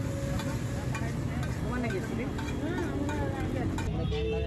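Metal spatula scraping and clacking against a large flat pan as chow mein noodles are stir-fried over high heat, with the noodles sizzling steadily.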